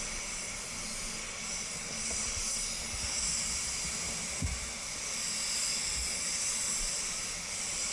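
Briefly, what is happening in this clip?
DeVilbiss GTI Pro spray gun with a T2 Transtech air cap hissing steadily as compressed air atomises clear coat onto a car panel.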